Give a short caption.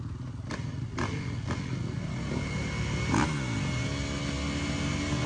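Dirt bike engines idling, with the throttle blipped a few times so the revs rise and fall back.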